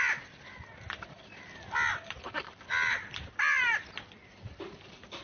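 House crows cawing: four loud, harsh caws spread over a few seconds, the last two close together, with light ticking in between.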